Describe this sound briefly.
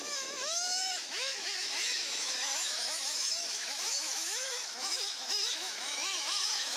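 Several electric RC off-road cars running together, their motors whining up and down in pitch as they accelerate and slow around the track.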